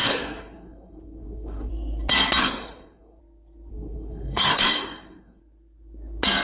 Sound effects > Objects / House appliances
METLImpt-Samsung Galaxy Smartphone, CU Frying Pan, Two, Quick Bangs, Tent Stake, Metal Clank Nicholas Judy TDC
Two, quick frying pan bangs, tent stake or metal clanks.
bang, clank, frying-pan, metal, Phone-recording, quick, stake, tent